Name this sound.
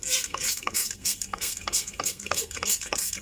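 spray bottle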